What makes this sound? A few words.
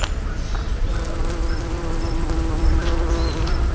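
birds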